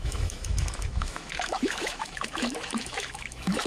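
Water splashing and plopping as a hooked trout thrashes at the surface close to shore, with a low rumble in the first second or so.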